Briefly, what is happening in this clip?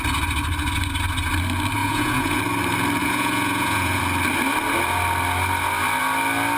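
383 stroker V8 drag-car engine heard from inside the stripped cabin, running with a steady low rumble.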